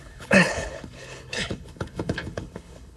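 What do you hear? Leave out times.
Men grunting and breathing hard with effort while forcing a compressed rubber air-spring bag up into a truck's coil spring.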